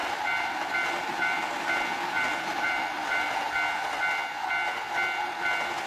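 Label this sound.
level crossing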